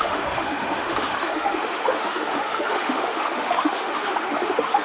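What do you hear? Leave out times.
Shallow stream water rushing steadily over a flat rock bed.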